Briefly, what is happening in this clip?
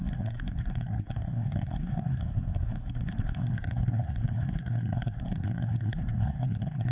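Steady low rumble of wind and trail vibration on a mountain bike's action camera while riding a dirt forest track at speed.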